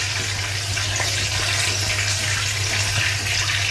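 Hot oil sizzling steadily with faint pops as food deep-fries, over a low steady hum.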